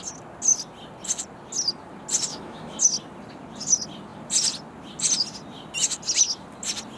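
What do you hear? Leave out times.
House sparrow nestlings begging for food from a parent.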